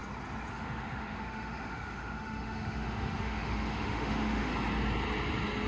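Diesel semi-truck pulling a pneumatic dry-bulk tanker trailer approaching and passing close by. Its engine and tyres grow steadily louder and are loudest about four and a half seconds in.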